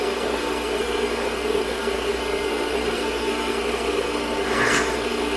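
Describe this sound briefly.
IBM XT 5160 running with a steady mechanical whir from its fan and drives while its floppy drive formats a disk.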